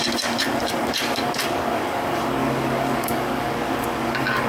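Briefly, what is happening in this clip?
Small metal clicks and taps, scattered in short clusters, as button-head bolts and serrated flange nuts are handled and threaded by hand into a metal roof-rack mounting bracket. Under them a steady machine hum runs throughout.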